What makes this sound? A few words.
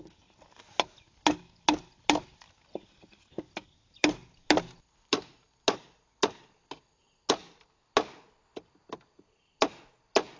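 knife chopping bamboo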